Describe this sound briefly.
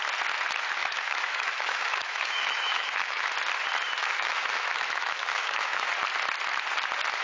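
Theatre audience applauding a cast's curtain call, a dense and steady clapping that keeps up without a break.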